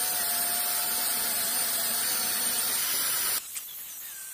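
Angle grinder with a knotted wire brush stripping paint from a cast-iron vise: a steady hiss of wire on metal with a faint motor whine, cutting off suddenly about three and a half seconds in.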